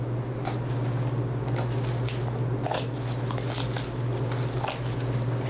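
Boning knife slicing through fat and connective tissue in short, irregular strokes as the brisket is seamed away from a beef forequarter, over a steady low hum.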